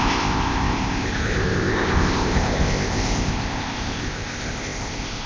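Road traffic on a wet street: a steady hiss of tyres and engines that slowly fades toward the end.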